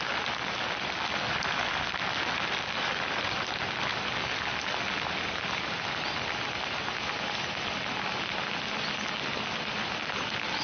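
Steady rain falling on the lake's surface, a soft even patter, with scattered sharp ticks of drops hitting close to the microphone.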